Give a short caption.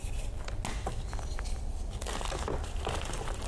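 Water-reformed gym chalk being crushed and crumbled by hand: irregular dry crunching and crackling with a few sharper snaps, over a steady low rumble.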